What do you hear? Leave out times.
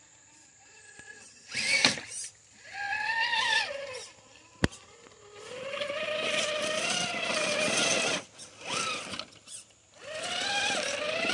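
Electric motor and geared drivetrain of a Traxxas TRX-4 RC crawler whining in bursts as the throttle is worked, the pitch rising and falling with motor speed.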